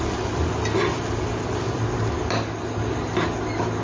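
Slotted metal spatula stirring and scraping a mashed eggplant mixture in a nonstick frying pan over a steady sizzle of frying, with four sharp clacks of the spatula against the pan.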